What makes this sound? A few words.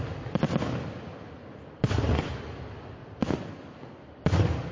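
fireworks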